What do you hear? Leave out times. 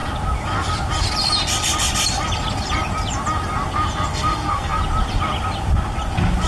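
Waterfowl honking over and over.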